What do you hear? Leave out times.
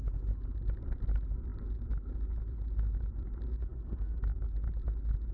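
Bicycle rolling fast over cobblestones, its tyres and frame rumbling and rattling steadily, with many small clicks and knocks from the stones.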